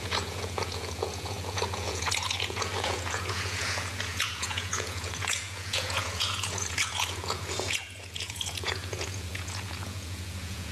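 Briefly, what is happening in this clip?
Close-up eating sounds: a mouth chewing rice and crunchy side dishes, with wet smacks and crisp crunching clicks, over a steady low hum.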